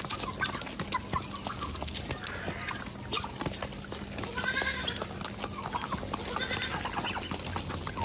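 A flock of Muscovy and Pekin ducks, a turkey and guinea fowl pecking grain off a concrete floor: a steady patter of quick bill taps on the ground, with a few short bird calls about halfway through.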